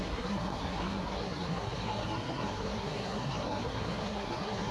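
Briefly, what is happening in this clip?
Truck driving along a dirt road, heard from inside the cab: a steady engine drone over a constant rumble of road noise.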